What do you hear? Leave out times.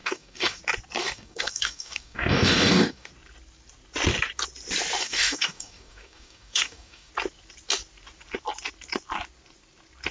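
A person chewing crunchy food close to the microphone, starting on a bite of cucumber.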